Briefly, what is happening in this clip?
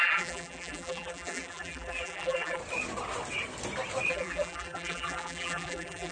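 Caged quail chirping in a long run of short repeated notes.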